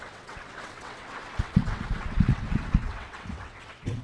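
Audience applauding, with a few low thuds between about one and a half and three seconds in.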